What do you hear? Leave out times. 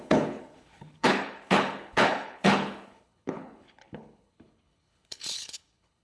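A mallet knocking the glued rail tenons of a wooden stool home into the leg mortises.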